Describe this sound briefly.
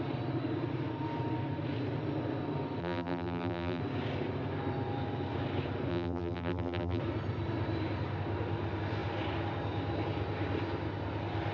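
Diesel-electric freight locomotives working as they haul a long train of hopper cars: a steady, loud engine drone with a few thin, steady higher whining tones above it.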